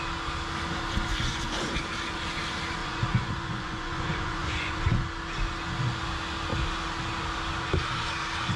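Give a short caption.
Coin-operated car wash vacuum running steadily with a constant hum.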